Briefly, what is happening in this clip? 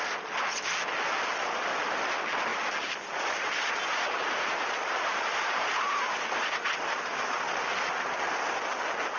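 Wind rushing over the microphone of a camera carried on a moving motorcycle: a loud, steady roar of noise with irregular buffeting pops.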